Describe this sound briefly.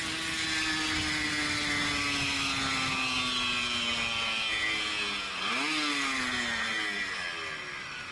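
Motorcycle engine accelerating through the gears.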